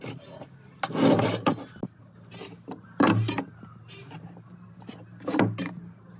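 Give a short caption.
Hand woodworking on pine boards: irregular sharp knocks of a hammer driving a chisel, scraping of the chisel in the wood, and boards knocking as they are handled on a wooden table. A low steady hum runs underneath.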